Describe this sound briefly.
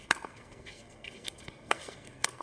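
Pickleball rally.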